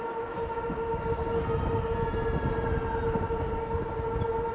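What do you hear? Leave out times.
Hankyu 9000 series electric train rounding a tight curve at low speed: its wheels squeal on the rail in one steady tone over the rumble of wheels on track.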